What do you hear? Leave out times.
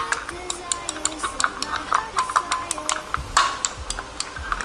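Lever-type microswitches (limit switches) clicking over and over as the joystick levers are pushed against them.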